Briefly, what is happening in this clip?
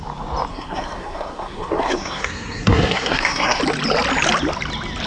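Kayak paddling on a calm river: paddle blades splashing and dripping, with a few sharp knocks of the paddle against the hull.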